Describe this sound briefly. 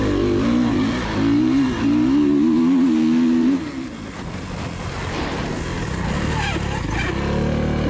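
Off-road race dirt bike engines at full race pace, revving up and dropping back again and again as they go through the gears.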